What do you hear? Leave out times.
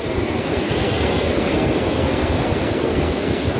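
Ocean surf breaking and washing up a sandy beach, with wind buffeting the microphone as a steady low rumble.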